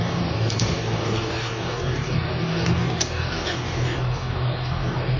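Pickup truck engine running steadily at low speed while towing a trailer loaded with round hay bales, with a few sharp clicks or clanks about half a second in and again around two and a half seconds in.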